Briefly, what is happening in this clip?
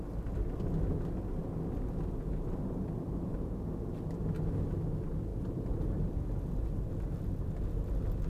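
Car running down the road, heard from inside the cabin.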